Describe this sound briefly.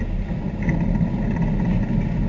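Sportfishing boat's engines running steadily underway, a low drone mixed with water noise from the wake.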